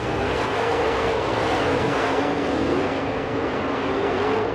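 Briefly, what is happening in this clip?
Pack of dirt-track modified race cars' V8 engines running at racing speed, a continuous drone of several engines at once.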